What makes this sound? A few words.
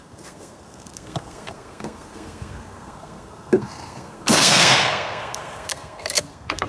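rifle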